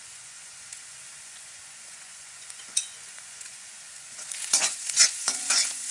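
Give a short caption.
Chopped onion and garlic sizzling softly in oil in an iron kadai.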